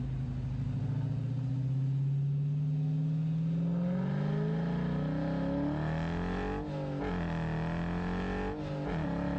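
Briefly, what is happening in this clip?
Dodge Challenger Scat Pack's 392 (6.4-litre) HEMI V8 heard at the exhaust tip through its stock, still-muffled exhaust while driving. The engine note rises and dips several times, holds a steady cruise.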